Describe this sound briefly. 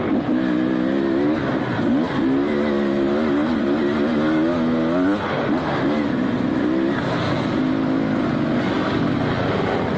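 Dirt bike engine being ridden hard, revving up and down over and over.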